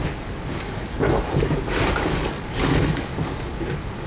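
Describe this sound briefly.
Clothes rustling as they are handled and moved on a carpeted floor during packing, in irregular bursts.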